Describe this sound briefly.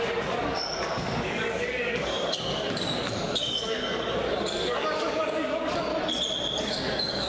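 Sound of a basketball game in a large gym: voices echoing in the hall and a ball bouncing on the hardwood court.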